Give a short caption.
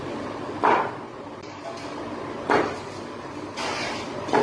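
Heavy knife chopping raw green mangoes on a wooden board.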